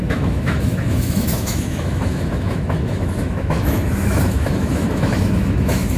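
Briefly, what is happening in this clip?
Freight train tank cars and covered hopper cars rolling past close by: a steady rumble of wheels on rail with a running clickety-clack of wheels over the rail joints.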